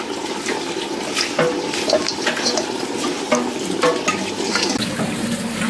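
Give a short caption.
Wet squelching and smacking of hands kneading a thick spice-paste marinade into a whole crocodile in a steel wok: irregular short wet clicks over a steady watery hiss.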